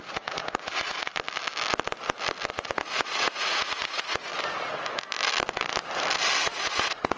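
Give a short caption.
Fireworks display: aerial shells and crackling stars going off in a rapid, irregular run of sharp bangs and crackles over a steady hiss, without a break.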